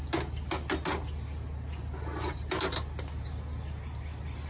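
Sharp clicks and knocks of beehive parts being handled: four quick ones in the first second or so, then two more close together a little before the middle.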